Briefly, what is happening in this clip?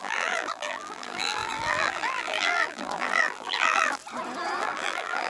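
A flock of hens and roosters clucking and chattering continuously as they peck at food.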